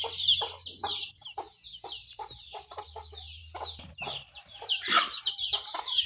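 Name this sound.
chicken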